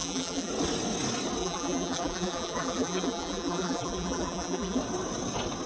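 Motor and gear whir of a 1:10 scale RC4WD Trail Finder 2 Toyota Hilux crawler driving slowly over loose rocks and gravel, with a few small clicks.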